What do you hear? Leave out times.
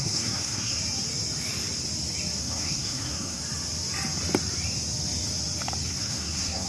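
Steady high-pitched drone of an insect chorus.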